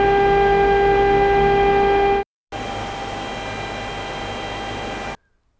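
Industrial centrifugal chopper fan running loudly with a strong steady tone over its rushing airflow. It cuts out about two and a half seconds in, then sounds again about 10 dB quieter with the tone much weaker: the same fan after aerodynamic quiet-fan inserts were fitted in its casing.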